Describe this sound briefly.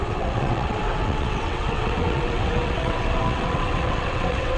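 Rushing wind and road rumble on a bike-mounted action camera during a fast mountain-bike descent.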